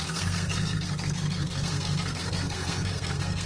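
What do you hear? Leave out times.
Old hot rod's engine running at low speed, heard from inside its open cab as it cruises slowly.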